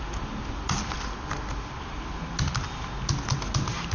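Computer keyboard keystrokes while code is being typed: a single key press about a second in, then a quick run of five or six taps near the end.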